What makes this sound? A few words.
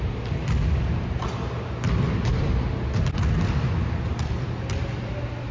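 basketball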